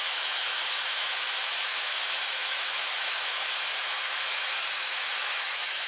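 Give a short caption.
Electric angle grinder with a thin cutoff wheel running and cutting through sheet metal clamped in a vise.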